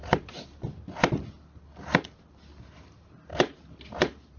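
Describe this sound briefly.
A kitchen knife slicing and dicing raw peeled potatoes on a wooden cutting board.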